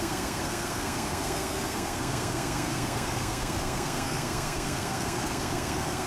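Motorcycle on the move: a steady rushing of wind and road noise over a low engine hum that grows slightly stronger about a third of the way in.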